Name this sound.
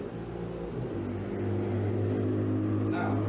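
engine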